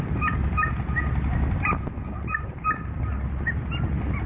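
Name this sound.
animal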